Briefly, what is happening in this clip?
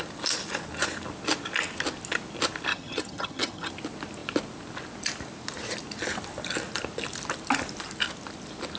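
A person eating close to the microphone: crisp bites and chewing, heard as many short, sharp crunches at uneven intervals.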